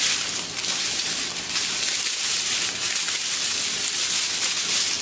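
Plastic bags of diamond-painting drills crinkling and rustling as they are handled, with a continuous crackle.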